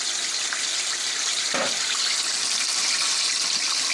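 Chicken wings frying in hot canola oil in a pan, a steady sizzling hiss with fine crackling. A single sharp click about two seconds in.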